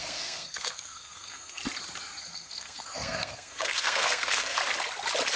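Rustling and splashing in wet undergrowth, with a few knocks early on; the crackling and splashing swell loud over the last two seconds.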